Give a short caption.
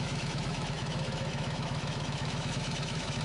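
Vintage Indian Chief Roadmaster's V-twin engine idling steadily.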